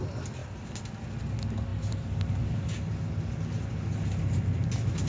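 Steady low drone of a coach bus's engine and road noise heard inside the passenger cabin while the bus is moving, with a few faint clicks or rattles.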